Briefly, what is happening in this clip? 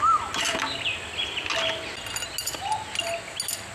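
Scattered metallic clinks, knocks and scrapes of hand tools on a rusty multi-cylinder diesel generator engine as it is taken apart, from a wrench on the valve rocker-arm assembly to a long pipe used as a lever.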